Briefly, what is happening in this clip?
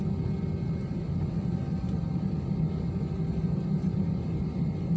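Jet engines of an IndiGo Airbus A320-family airliner heard from inside the cabin at low ground thrust before takeoff: a steady low rumble with a faint whine over it.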